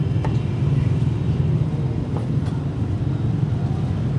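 Steady low rumble of street traffic, with a couple of cleaver chops on a wooden chopping block right at the start and one sharp knock near the end.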